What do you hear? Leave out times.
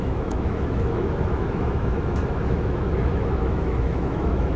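Steady hum and whir inside a parked Kintetsu 7020-series electric train car standing with its doors open, its onboard equipment running, with two faint ticks.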